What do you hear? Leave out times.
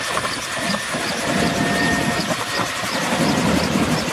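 Kaman K-MAX (K-1200) helicopter starting up.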